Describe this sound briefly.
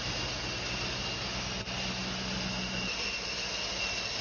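BMW E39 V8 engines idling steadily: first the supercharged 540i.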